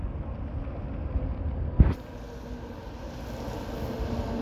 Soundscapes > Urban
A tram passing the recorder in a roundabout. The sound of the tram passing along with some distortion can be heard. Recorded on a Samsung Galaxy A54 5G. The recording was made during a windy and rainy afternoon in Tampere.
city, tram